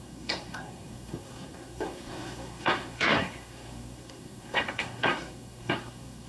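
Scattered knocks and clatter as a metal baking tray is taken out of the oven and set down on a counter, with the loudest knock about three seconds in and a quick run of clicks a second and a half later.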